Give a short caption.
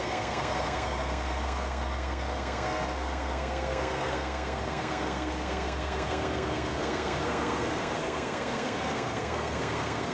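JR Kyushu KiHa 71 'Yufuin no Mori' diesel railcar pulling out and running past along the platform, its diesel engines giving a deep, loud rumble.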